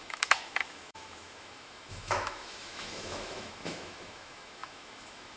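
A quick run of sharp clicks about half a second in, then a few soft, low thumps over quiet room tone.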